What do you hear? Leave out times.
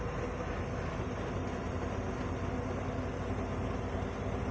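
Loaded goods truck's diesel engine running steadily with road and tyre noise, heard from inside the cab while cruising on a highway.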